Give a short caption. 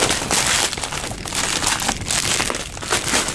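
Plastic parcel packaging crinkling and rustling as it is handled and unwrapped by hand, with a continual run of irregular crackles.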